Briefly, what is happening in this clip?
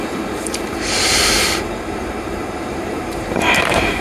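Small objects handled on a tabletop.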